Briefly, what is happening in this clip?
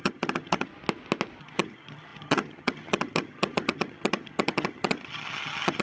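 Fireworks display going off.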